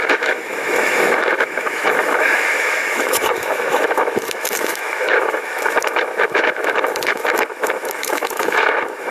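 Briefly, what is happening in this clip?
Blizzard wind rushing steadily, with many sharp crackles and pops as gusts buffet the microphone.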